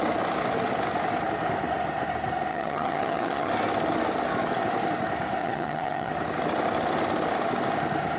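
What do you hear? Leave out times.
Sewing machine running steadily at speed, the needle stitching rapidly along a kurta collar band with a constant motor whine.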